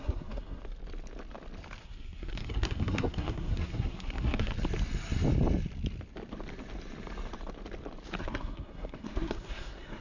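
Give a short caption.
Mountain bike rolling down a rough, rutted dirt track: continuous tyre-on-ground noise with scattered knocks and rattles from the bike.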